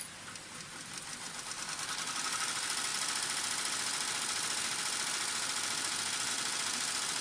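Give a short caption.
Butterfly 15-needle embroidery machine stitching on its cylinder attachment.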